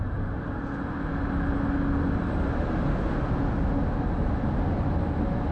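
Steady city street traffic noise: a continuous rumble of road vehicles, with a faint steady engine hum for a few seconds.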